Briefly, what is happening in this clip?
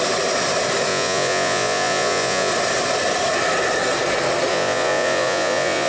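Handheld hair dryer running steadily as it is moved over the hair, its sound shifting a little as the nozzle is turned.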